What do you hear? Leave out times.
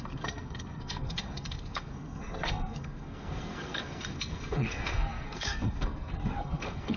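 Pipe wrench working a threaded steel fitting at a gas service regulator: repeated metal clicks and scrapes as the jaws bite and are reset.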